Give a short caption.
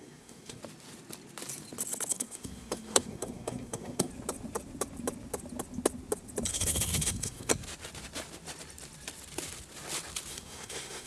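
Digging by hand in dry sandy soil: many light scrapes, scuffs and knocks as earth is scooped and chopped.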